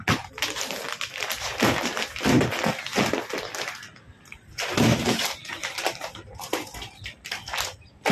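Clear plastic packaging of boxed suit sets rustling and crinkling as the packs are handled, stacked and set down, with a louder bump about halfway through.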